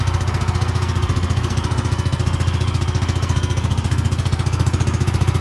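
Small engine of a motorized outrigger boat (bangka) running steadily under way, a rapid, even chugging, with a steady hiss over it.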